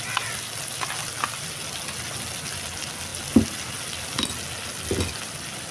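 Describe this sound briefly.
Ground masala paste of mustard, garlic, tomato and chilli frying in hot oil in a kadhai: a steady sizzle that slowly dies down.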